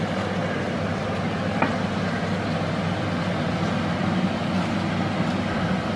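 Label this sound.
hum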